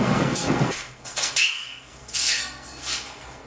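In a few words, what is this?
hammer on anvil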